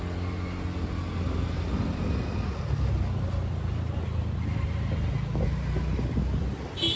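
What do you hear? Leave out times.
Steady low rumble of traffic and engine while riding through city streets.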